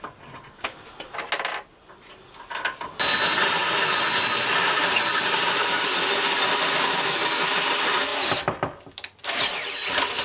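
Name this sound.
drill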